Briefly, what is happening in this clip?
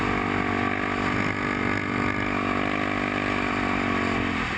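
Yamaha ATV engine pulling hard with the throttle held.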